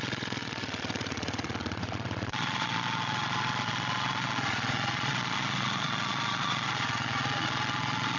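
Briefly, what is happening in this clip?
Small compact loader's engine running steadily.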